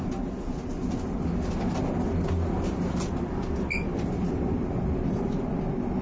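Madrid Metro Line 7 train, unit 9013, running on the line: a steady low rumble of wheels on rail with scattered faint clicks. A short, high-pitched chirp comes about four seconds in.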